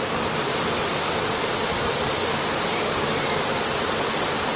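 Steady, even hiss of background noise with no clear rhythm or tone.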